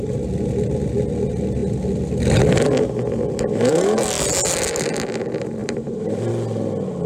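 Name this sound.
truck engine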